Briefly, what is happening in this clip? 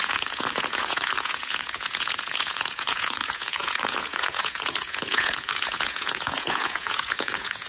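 Footsteps crunching on a loose gravel or cinder trail: a steady run of irregular crackles and crunches.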